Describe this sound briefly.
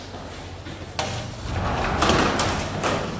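Handheld shower sprayer running, water spraying onto a small dog's wet coat and splashing in a stainless-steel grooming tub.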